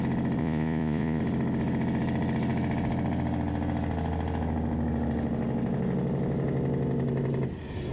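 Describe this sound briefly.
Straight-piped Cat C15 diesel in a Peterbilt running loud and steady.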